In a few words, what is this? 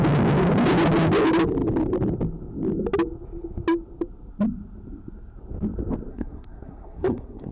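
bubbles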